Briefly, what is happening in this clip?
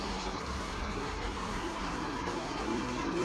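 Road traffic: a steady engine hum over a low rumble.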